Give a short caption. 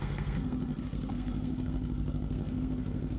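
2022 Aprilia RSV4 1100 Factory's V4 engine breathing through an SC Project SC1-R exhaust.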